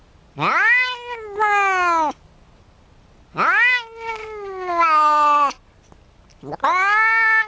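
A grey domestic cat meowing in a run of long, drawn-out calls with short pauses between them, each call rising and then sliding down in pitch.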